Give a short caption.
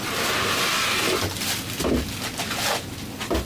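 Plastic wrapping and foam packing crinkling and rustling as a telescope tube is lifted out of its box and unwrapped.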